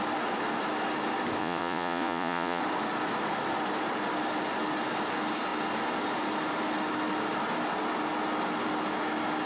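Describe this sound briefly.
CNC router's HSD spindle running at steady speed with a steady mid-pitched whine, its V-bit engraving lines into a wooden board, over a steady broad machine noise.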